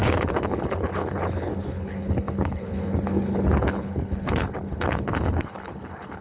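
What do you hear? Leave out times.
Wind buffeting the microphone on a moving ferry's open deck, over the steady low hum of the ship's engines.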